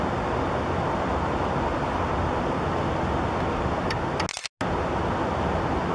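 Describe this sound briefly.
Steady hiss of outdoor background noise.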